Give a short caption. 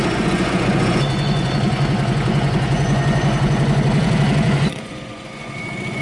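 Motorcycle engine idling with a steady, low, pulsing note.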